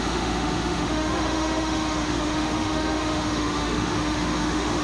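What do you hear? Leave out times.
Diesel engine of a Mack Granite Bagster garbage truck running steadily while the truck's crane works. The engine gives a constant hum with a tone that wavers slightly in pitch.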